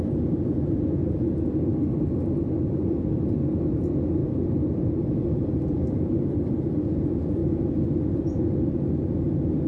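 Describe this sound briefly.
Steady cabin drone of a Boeing 737-800 in flight, heard from a window seat: an even, deep mix of jet engine and airflow noise with no change throughout.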